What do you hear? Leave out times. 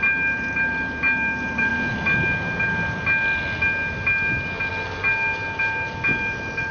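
Level-crossing electric warning bell (ZV-02, with AŽD 97 flashing lights) ringing steadily with an even, repeating pulse, warning that a train is approaching.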